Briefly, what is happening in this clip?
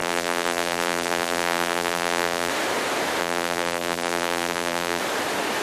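Gentle, wind-driven summer surf washing continuously onto a sandy beach, a steady rushing hiss of small breaking waves.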